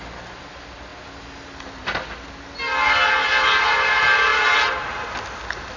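Diesel freight locomotive's air horn sounding one long blast of about two seconds, a steady chord of several notes that starts and stops abruptly, over the low rumble of the train running.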